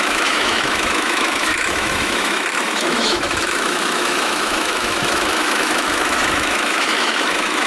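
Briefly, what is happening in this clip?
Vehicle engine sound running steadily.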